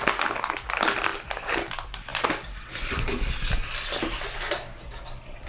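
Crinkling and rustling of a metallised plastic anti-static bag being handled and opened, with irregular crackles.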